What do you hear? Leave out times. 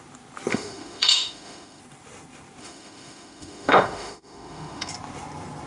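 Small metal parts and a turned handle being handled on a wooden workbench.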